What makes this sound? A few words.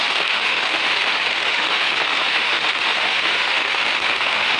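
rain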